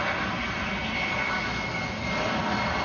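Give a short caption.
Jet engines of a Boeing 737-500 airliner on landing approach overhead: a steady rushing noise with a high fan whine that wavers slightly in pitch.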